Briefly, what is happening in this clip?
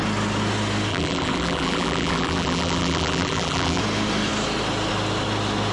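Troy-Bilt Bronco riding tractor's engine running steadily, a loud even drone.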